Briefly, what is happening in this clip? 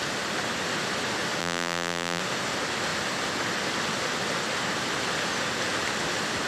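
Steady, even outdoor background hiss with no distinct events.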